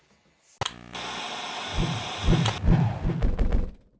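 A sharp click, then a loud steady hiss like static, with heavy irregular low thumps over it for the last two seconds; it all cuts off abruptly at the end.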